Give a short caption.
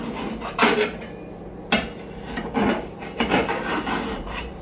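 Metal cake server cutting through a baked oven pancake and scraping along the bottom of a stoneware baking dish: a string of short scrapes, taps and clinks.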